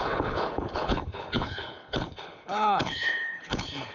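A string of 9mm pistol shots from a CZ Shadow 2, irregularly spaced about half a second to a second apart. Steel targets clang and ring when hit, with one plate ringing on for most of a second after a shot near the end.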